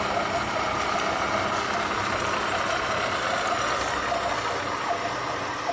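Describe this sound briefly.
End mill on a CNC milling machine cutting a metal plate under coolant spray: steady spindle and cutting noise.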